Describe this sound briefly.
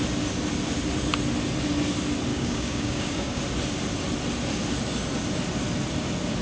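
Steady industrial background drone with a low hum.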